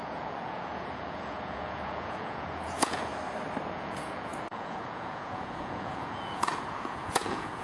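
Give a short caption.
Tennis rally.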